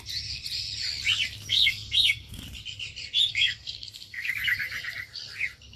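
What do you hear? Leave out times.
Aviary birds chirping and calling.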